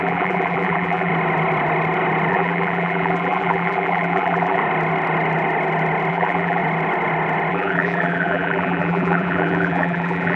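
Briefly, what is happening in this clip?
A vehicle engine running under way, its pitch climbing as it accelerates and dropping sharply a few times at gear changes.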